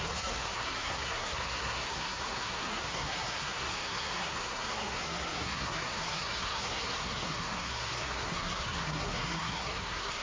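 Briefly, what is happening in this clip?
A small trout stream's water running steadily over rocks.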